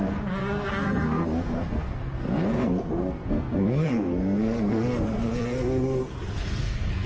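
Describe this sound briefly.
Motocross motorcycle engine heard from on board while racing, revving up and dropping back again and again as the rider accelerates, shifts and brakes through the track.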